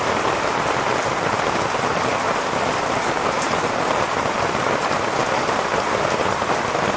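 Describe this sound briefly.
Heavy rain falling steadily on waterlogged ground and palm foliage, a constant even downpour.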